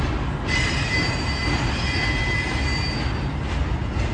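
Double-stack intermodal freight cars rolling slowly over a steel girder bridge: a steady low rumble of wheels on rail, with a high wheel squeal coming in about a second in and dying away near the end.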